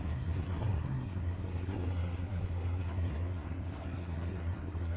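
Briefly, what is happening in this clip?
Double-stack intermodal container train rolling past: a steady rumble of steel wheels on rail, with recurring clacks from the wheels.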